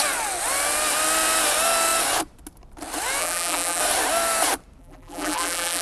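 Makita 40V cordless electric chainsaw cutting through a tree trunk, its motor whine sagging in pitch under load. Twice, about two and four and a half seconds in, it stops for half a second and then spins back up.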